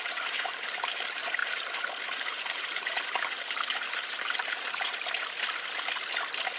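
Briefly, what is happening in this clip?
A thin stream of water trickling and splashing steadily as it falls a short drop into a shallow pool.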